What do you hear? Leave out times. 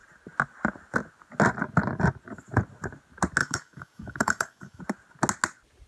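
Cookware being handled in a plastic storage bin: frying pans, a glass lid and plates knocking, clinking and scraping against each other in an uneven run of clatter.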